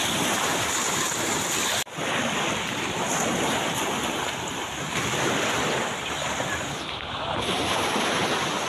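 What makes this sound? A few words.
ocean waves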